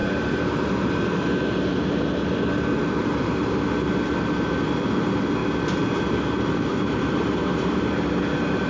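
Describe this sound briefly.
Rear-loader garbage truck's diesel engine running at a constant speed, a steady rumble with a fixed hum and no change in pitch.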